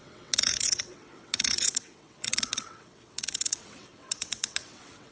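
Akios Nitron F15 multiplier casting reel ratcheting as it is turned by hand: short runs of rapid clicks, about one run a second, six in all.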